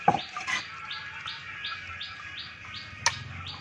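A small bird chirping over and over, evenly, about three high chirps a second. Two sharp clicks cut in, about a third of a second in and again near the end.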